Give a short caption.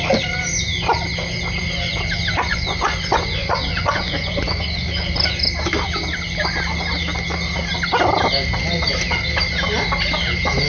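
Chickens clucking while they peck scattered rice off concrete.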